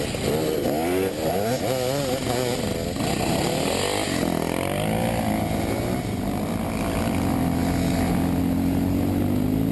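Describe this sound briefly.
BMW R1200 GS boxer-twin engine running under way on a dirt track, its revs rising and falling repeatedly with the throttle and gear changes.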